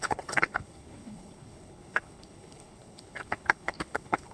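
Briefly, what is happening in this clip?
Wooden jigsaw puzzle pieces clicking and tapping against each other and the cork board, irregularly, as they are picked up and set down by hand.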